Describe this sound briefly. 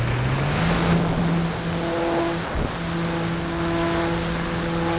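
RC Corsair warbird's motor and propeller heard from a camera on board.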